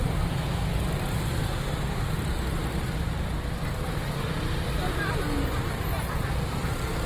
Sec., Jiangning Rd., Banqiao Dist., New Taipei City - Walking through the traditional market
Walking through the traditional market, Cries of street vendors, A large of motorcycles and people are moving in the same street
Banqiao District, New Taipei City, Taiwan, 29 July 2015, ~18:00